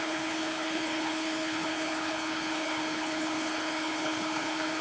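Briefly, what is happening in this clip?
Philips SalonDry Compact hair dryer running steadily: a rush of air over a low, even motor hum. It is blowing hot air onto a sneaker's foam midsole to soften it so the creases come out.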